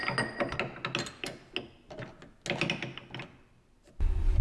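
Metal clicks and clinks with brief ringing as a round aluminium bar is fitted and secured in a lathe chuck, in two clusters of sharp taps. A low hum starts near the end.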